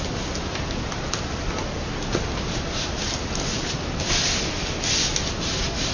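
Hands rubbing and smoothing a sheet of EVA craft foam down onto glued cardboard milk cartons, in soft swishing strokes. There is a sharp click just after the start and a knock near the end.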